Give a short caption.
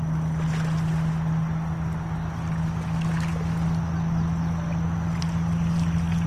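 A hooked largemouth bass splashing at the water's surface as it is reeled in, a few brief splashes over a steady low hum.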